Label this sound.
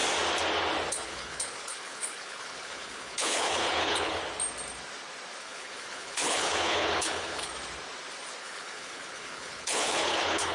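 pistol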